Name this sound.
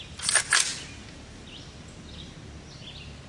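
rifle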